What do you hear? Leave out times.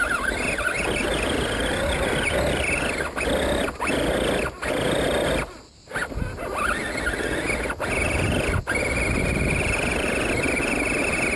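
Axial SCX10 1/10-scale RC crawler's electric motor and geared drivetrain whining as it crawls over rough ground, heard close up from a camera mounted on the truck. The whine rises and falls in pitch with the throttle and cuts out abruptly several times for a moment before picking up again.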